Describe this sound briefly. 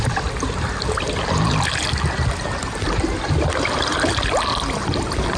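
Water sloshing and lapping around people wading chest-deep through a shallow backwater, with scattered small splashes.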